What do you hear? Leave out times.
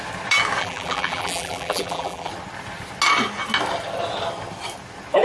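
Metal ladle scraping and clinking in a metal cooking pot, with scattered sharp clicks.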